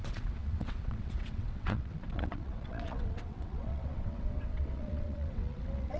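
A low, steady rumble with scattered knocks and footsteps. From about halfway a dog whines in one long, wavering high tone that rises and falls.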